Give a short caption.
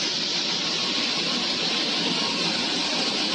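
French fries production line machinery running: a loud, even mechanical noise and hiss.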